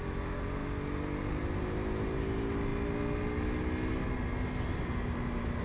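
KTM RC 200 sport bike's single-cylinder engine pulling under acceleration, its note rising slowly for about four seconds and then settling to a steady cruise, heard over heavy wind rumble on the bike-mounted microphone.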